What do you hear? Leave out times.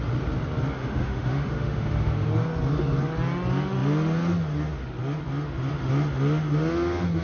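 Snowmobile engine running as the sled rides along, its pitch rising and falling with the throttle.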